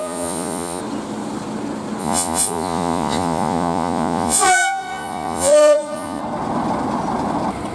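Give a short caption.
Class 33 diesel locomotive's engine running steadily while it sounds its two-tone horn: a short toot.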